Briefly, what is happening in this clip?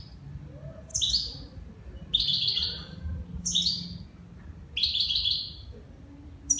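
Caged nine-month-old European goldfinch calling.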